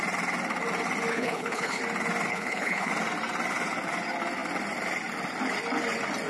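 Swaraj 744 FE tractor's three-cylinder diesel engine running steadily as it drives across a field pulling a rear-mounted rotavator.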